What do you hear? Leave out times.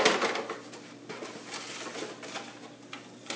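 Paper slips and the cardboard of an opened 12-pack box rustling and crackling as a hand rummages inside to draw one out.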